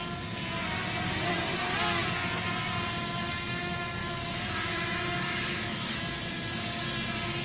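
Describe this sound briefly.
Fimi X8 Mini quadcopter's propellers whining steadily as the drone descends on automatic return-to-home to land.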